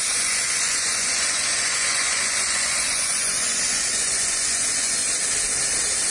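Pressurised nitrogen hissing out steadily as the leak-test pressure in a car's A/C system is vented through the service machine's valve. This release comes after the test held pressure, ahead of pulling a vacuum.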